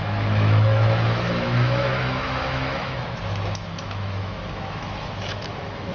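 A motor vehicle's engine passing by, loudest about half a second in, changing pitch in steps and then fading away. A few faint clicks near the end.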